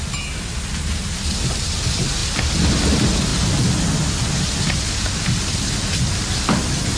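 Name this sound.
thunderstorm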